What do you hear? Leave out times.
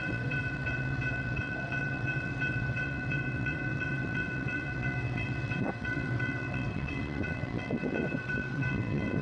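Grade-crossing warning bell ringing with a steady, even beat over the low steady hum of a Metra diesel locomotive's engine running.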